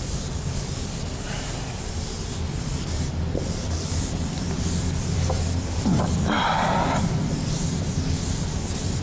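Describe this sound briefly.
Blackboard duster rubbing chalk off a chalkboard in faint scratchy strokes over a steady low hum.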